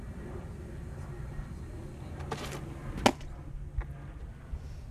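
A baseball smacks into a leather glove with one sharp pop a little past three seconds in. A fainter knock follows about a second later, over a steady low rumble.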